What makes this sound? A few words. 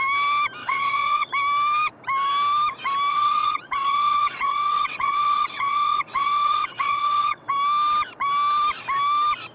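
falcon chicks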